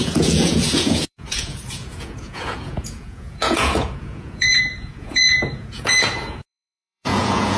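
A click, then a front-loading washing machine's control panel beeping three times, short even beeps about 0.7 seconds apart, as its buttons are pressed.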